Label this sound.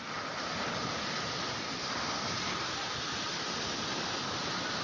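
ocean waves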